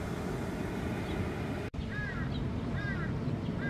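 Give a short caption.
Steady noise of surf breaking on a sandy beach, heard across several cuts.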